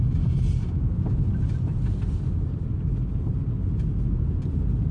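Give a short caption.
Car in motion, heard from inside the cabin: a steady low rumble of engine and tyres on the road.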